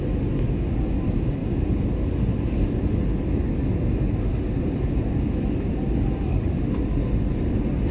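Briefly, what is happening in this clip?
Airliner cabin noise in flight: the steady low rumble of the jet engines and the air rushing past the fuselage, heard inside the passenger cabin, even and unchanging throughout.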